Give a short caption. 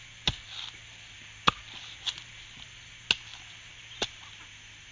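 Large knife chopping into the tough fibrous husk of a mature coconut on a wooden stump.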